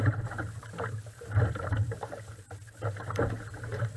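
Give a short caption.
Lake water slapping and sloshing irregularly against the hull of a moored raceboat, with a steady low rumble underneath.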